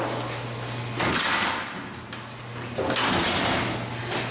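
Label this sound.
knock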